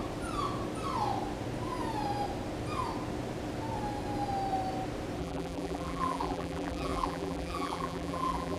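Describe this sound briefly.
Puppy whining: a string of short, high, falling whimpers.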